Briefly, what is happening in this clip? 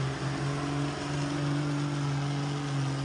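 Antique tractor engine running hard and steady while pulling a weight-transfer sled.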